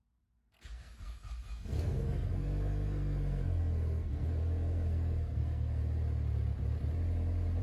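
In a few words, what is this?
car engine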